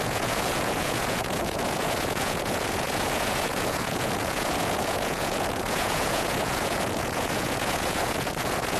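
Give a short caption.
Honda Deauville NT650V motorcycle on the move: a steady rush of wind on the microphone over the running of its V-twin engine at an even cruising speed.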